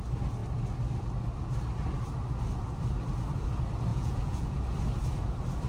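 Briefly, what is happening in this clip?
Infiniti Q50 3.0t's twin-turbo V6 and tyre and road noise heard from inside the cabin at highway speed, around 95 mph, as a steady low drone.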